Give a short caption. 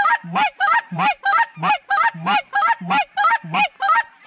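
Geese honking.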